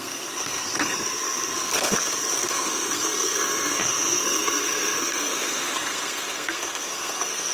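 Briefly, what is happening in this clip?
Bachmann GP40 HO-scale locomotive running at speed, its motor giving a steady, high-pitched, annoying whine, with a few sharp clicks along the way. The whine comes from the cheap old motor design, which the owner says was loud to begin with and has only gotten worse with age.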